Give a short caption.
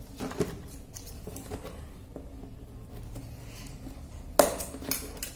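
Plastic packing tape being picked at and ripped off a cardboard parcel in short, irregular tearing strokes, with the cardboard box being handled and turned.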